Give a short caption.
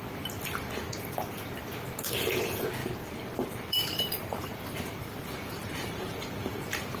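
Metal spoon clinking and scraping against a glass soup bowl as the last of the broth and noodles are scooped out.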